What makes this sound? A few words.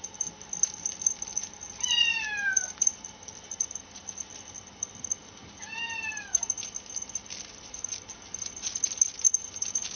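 kitten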